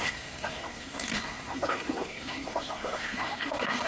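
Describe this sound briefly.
Chickens clucking.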